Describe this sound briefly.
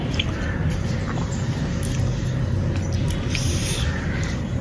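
A person chewing and biting on small cooked crab eaten by hand, with a dozen or so sharp crunches and clicks of shell scattered among the quieter chewing.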